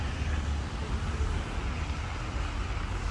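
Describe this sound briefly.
Street traffic noise.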